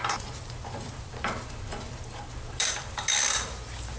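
Socket ratchet wrench tightening a motorcycle's front brake caliper mounting bolt. It gives a click and then short ratcheting runs on the back-swings in the second half.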